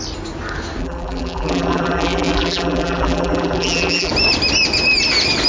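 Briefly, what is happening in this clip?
Small birds chirping over a steady outdoor hiss that changes abruptly several times.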